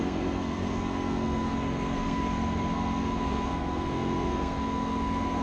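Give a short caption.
Stock car's V8 engine running flat out, heard from inside the cockpit: a loud, steady drone holding a near-constant pitch.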